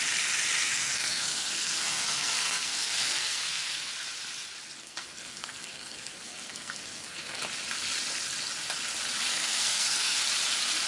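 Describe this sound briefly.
Tandoori-marinated chicken legs sizzling in hot oil in a frying pan.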